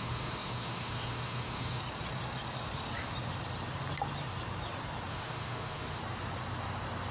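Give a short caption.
Steady high-pitched chorus of insects.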